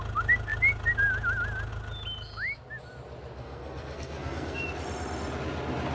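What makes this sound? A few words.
train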